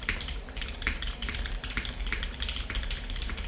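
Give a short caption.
Typing on a custom mechanical keyboard with lubed, filmed Hyperglide Cherry MX Brown tactile switches in a full aluminium plate, o-ring gasket mount, and GMK keycaps.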